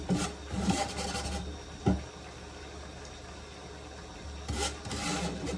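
Metal spoon scraping and tapping while scooping chopped red onion and dropping it into paper bowls. There are two stretches of short scrapes, each lasting about a second and a half, with a single sharp tap between them.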